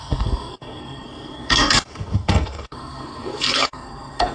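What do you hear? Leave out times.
Kitchen sounds in short clips with abrupt cuts between them: a steel pot on a gas stove knocking and clinking, and milk pouring from a carton into the pot.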